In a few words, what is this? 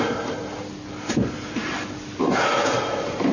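footsteps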